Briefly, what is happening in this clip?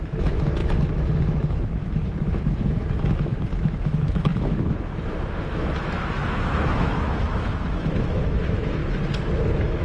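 Wind buffeting the microphone of a bicycle-mounted action camera while riding, over a steady low road rumble.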